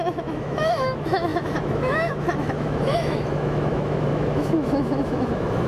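Railway station platform noise: a steady low hum and rumble under scattered voices, the hum stopping about five seconds in.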